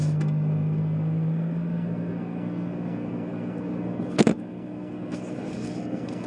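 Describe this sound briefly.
Car engine hum and tyre and road noise heard from inside the cabin while driving.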